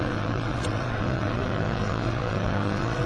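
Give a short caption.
Television soundtrack played through the TV's speakers and picked up by a webcam's microphone: a steady low hum under a noisy wash.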